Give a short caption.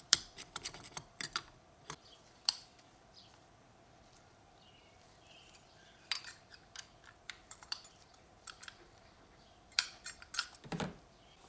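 Aerosol spray-paint can: a stretch of fast rattling as the can is shaken.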